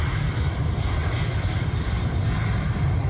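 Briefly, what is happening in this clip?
Jet airliner engines running steadily at high power on the runway, a loud rumble with a thin whine above it, mixed with wind buffeting the microphone.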